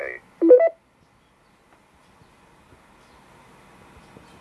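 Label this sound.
voice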